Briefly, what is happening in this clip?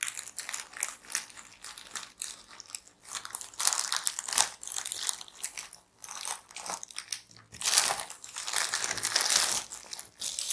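Plastic courier mailer crinkling and rustling as it is cut open with scissors and the wrapped box inside is pulled out.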